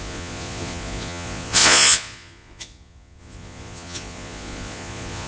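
Stamp Perfect SS pneumatic ring-marking machine firing its internal hammer once, about one and a half seconds in: a single loud, sharp bang as a three-inch steel star stamp is driven into a stainless steel ring. A few faint clicks follow.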